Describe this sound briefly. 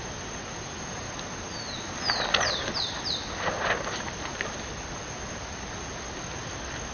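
Insects trilling steadily in one high, unbroken tone.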